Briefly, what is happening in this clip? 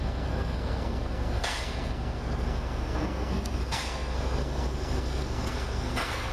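Wood-chip biomass power machine, a unit that turns wood chips into charcoal, running with a loud, steady low hum.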